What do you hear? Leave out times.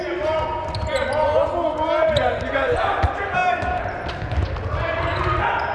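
Players' voices calling and chattering in a large, echoing gym, with a soccer ball being kicked and thudding on the hardwood court again and again.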